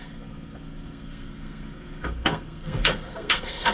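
A faint steady low hum, with a handful of light knocks and clicks in the second half from cabin woodwork being handled in a boat's small head.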